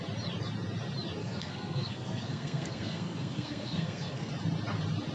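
Ceiling fan with LED light running with a steady low hum, while a small bird chirps over it again and again in short, high, falling chirps, about two or three a second.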